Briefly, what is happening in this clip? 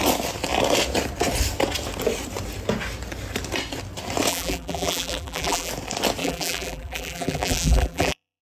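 Hands squeezing, poking and kneading slime, making a dense stream of crackling clicks.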